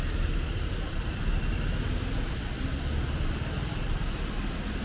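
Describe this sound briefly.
Steady rainy street ambience.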